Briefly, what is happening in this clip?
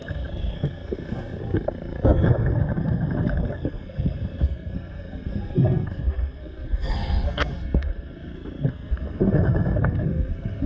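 A scuba diver breathing through a regulator, heard underwater.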